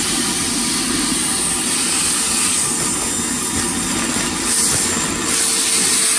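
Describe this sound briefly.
A vacuum cleaner runs with its hose on a vacuum-storage bag, sucking the air out of stuffed toys packed inside: a steady hiss of air over a low motor hum, with louder stretches of high hiss several times as the bag draws down.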